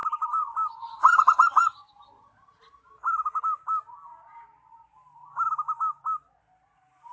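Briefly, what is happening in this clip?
Zebra doves (perkutut) cooing: quick, staccato, bubbling phrases of several notes each.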